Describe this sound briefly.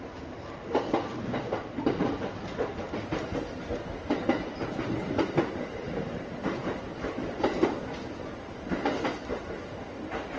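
JR East E231-series electric commuter train running, heard from inside its leading car.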